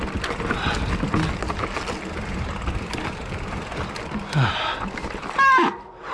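Mountain bike rolling over rocky trail: tyres on rock with rattles and knocks from the bike. A short, loud squeal comes near the end, and the riding noise stops just after it.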